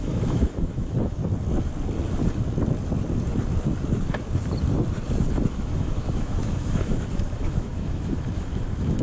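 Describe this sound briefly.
Wind buffeting a mountain bike's action camera microphone at riding speed, over tyres rolling and rumbling on a packed dirt trail, with the bike rattling and a few sharp clicks scattered through.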